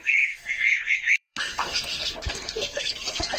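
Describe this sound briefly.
Birds chirping and calling in a backyard pigeon loft and aviary.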